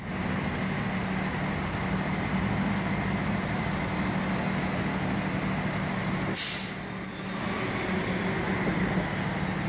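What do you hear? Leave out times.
City street traffic noise: a steady low engine drone from vehicles.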